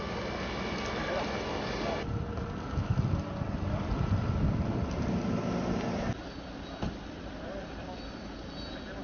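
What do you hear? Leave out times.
Field sound from several short cuts, mostly loud rushing noise.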